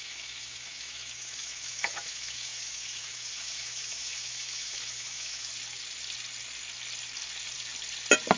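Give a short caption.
Bacon sizzling steadily in hot fat in an electric fry pan.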